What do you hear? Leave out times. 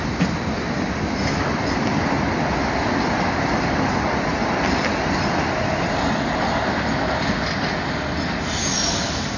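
Container freight train's wagons rolling past with a steady rumble of wheels on rail.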